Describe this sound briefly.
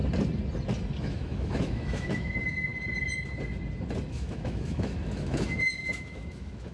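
Freight train's open gondola wagons rolling past close by: a steady rumble with a fast run of clicks as the wheels cross rail joints.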